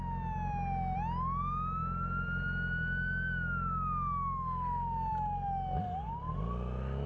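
Police siren sounding its wail, a slow falling and rising tone that sweeps down, up and down again, with a sport motorcycle's engine idling underneath. Near the end the engine revs as the bike pulls away.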